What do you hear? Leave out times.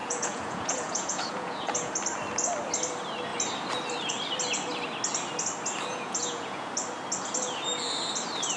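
Outdoor ambience with songbirds chirping, quick repeated high chirps and short sliding call notes throughout, over a steady background noise with a faint hum.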